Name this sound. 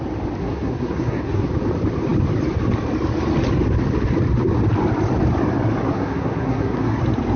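wind noise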